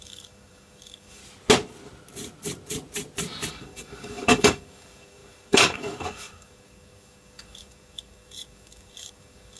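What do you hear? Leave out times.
Handling noise from a small model locomotive chassis being scrubbed with a toothbrush and turned in the hands: a run of short scratching strokes and light clicks, with three sharp knocks standing out.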